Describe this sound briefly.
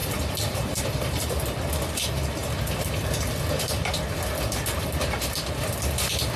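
Light rain: scattered raindrops ticking sharply and irregularly on leaves and wet paving over a soft, steady patter.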